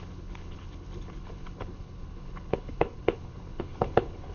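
Soft handling sounds of a cardboard box set and its book: light scattered clicks, taps and paper scrapes, growing more frequent about halfway through.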